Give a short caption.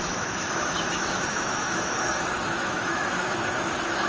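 Steady high-pitched chorus of summer insects, an unbroken buzzing trill.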